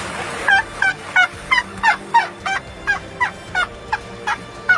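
Asian elephant calf giving a rapid run of about fifteen short, high squeaking calls, three or four a second, each with a quick dip and hook in pitch, starting just under a second in: the calf calling its mother to follow.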